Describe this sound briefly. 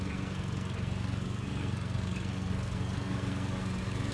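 A steady low motor hum with a haze of outdoor noise.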